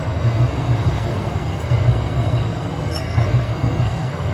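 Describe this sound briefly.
Covered hopper wagons of a freight train rolling across a rail bridge.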